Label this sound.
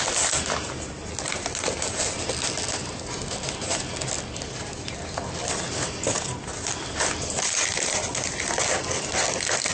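cellophane bag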